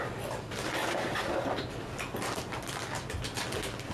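Plastic snack packaging crinkling and rustling as it is handled, in irregular short crackles.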